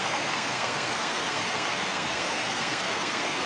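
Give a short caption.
Heavy rain falling steadily on banana leaves and a rice field, an even hiss.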